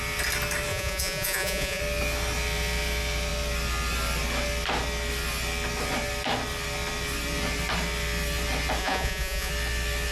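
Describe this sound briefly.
Andis electric dog-grooming clipper with a four guard comb running steadily as it is pushed against the lie of the coat on the dog's head, with a few short clicks scattered through it.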